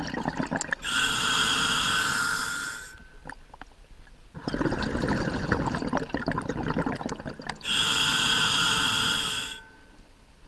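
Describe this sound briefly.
A scuba diver breathing slowly through a regulator. Each inhalation is a short hiss with a faint whistling tone, and each longer exhalation is a low burble of bubbles venting from the regulator, repeating over several breaths.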